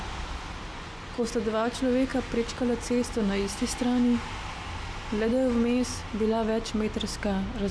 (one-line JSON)
{"title": "writing reading window, Karl Liebknecht Straße, Berlin, Germany - part 16", "date": "2013-05-26 09:16:00", "latitude": "52.52", "longitude": "13.41", "altitude": "47", "timezone": "Europe/Berlin"}